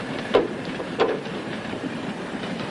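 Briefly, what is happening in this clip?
Steady running noise of a moving passenger train heard from inside a railroad car.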